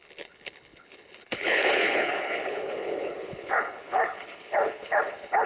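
A single gunshot about a second in, its report echoing and fading over the next two seconds. Then a hunting dog barks in a steady series, five barks at about two or three a second.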